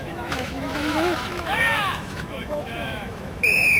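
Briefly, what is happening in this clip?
Spectators and players shouting across a lacrosse field.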